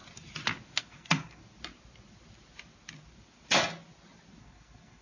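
Hard plastic case of a HAZET 1/4-inch socket set being unlatched and opened: a handful of quiet, irregular clicks in the first two seconds, then one louder, brief clatter a little before four seconds.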